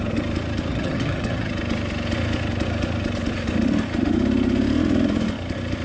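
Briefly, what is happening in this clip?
Husqvarna dirt bike engine running under load, the revs rising and falling again and again as the throttle is opened and closed.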